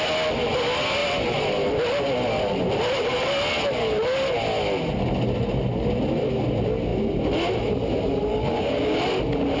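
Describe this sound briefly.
Off-road race truck engines revving hard, the pitch climbing and dropping again and again with throttle and gear changes.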